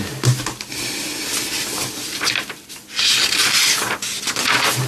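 Paper rustling in several bursts as the pages of a booklet are handled and turned, with a few soft bumps.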